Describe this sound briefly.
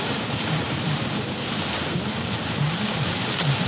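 Heavy rain drumming on a car's roof and windshield, heard from inside the car as a steady dense hiss with a few sharp ticks.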